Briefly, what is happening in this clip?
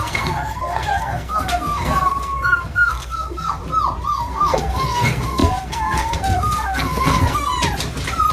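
Golden retriever puppy whining.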